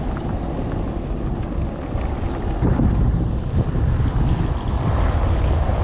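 Wind buffeting the microphone: a steady low rumble, with a couple of stronger gusts about two and a half and three and a half seconds in.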